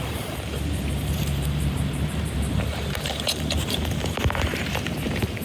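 A few sharp, light clicks, the kelpie's metal collar ring and tags knocking together as it moves its head, over a low steady background rumble. One click comes in the middle, then a quick cluster of two or three a second later.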